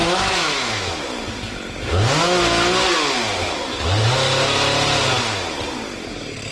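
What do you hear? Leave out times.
Chainsaw revved in repeated bursts.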